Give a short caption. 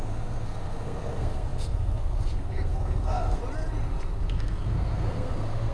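Truck engine running while the truck drives through a yard, heard from inside the cab. There is a steady low rumble, and the engine pitch rises and falls a few times.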